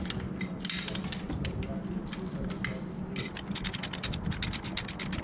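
Lever chain hoist being ratcheted to pull overhead trolley wire taut: a run of sharp metallic clicks from the pawl and chain, coming much faster in the second half where the footage is sped up, over a steady low hum.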